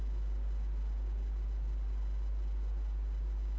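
Steady low electrical hum with a faint hiss over it, unchanging throughout, with no other distinct sound.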